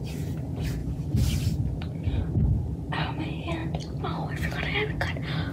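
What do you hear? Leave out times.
A girl whispering softly to herself.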